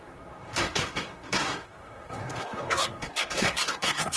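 Cast iron hibachi grill grates being handled and set into the grill body: a few separate light clinks and knocks in the first two seconds, then a quick run of small metallic clicks and rattles from about three seconds in.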